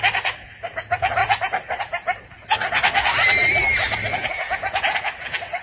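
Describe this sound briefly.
A pack of dholes (Indian wild dogs) giving rapid chattering alarm calls in repeated bursts, the alarm they raise at a tiger.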